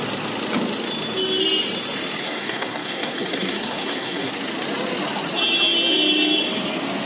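Several people talking at once over the steady din of busy street traffic, with a brief louder, higher sound about five and a half seconds in.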